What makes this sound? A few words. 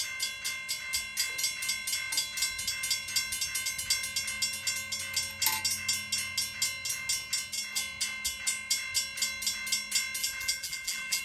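crossing bell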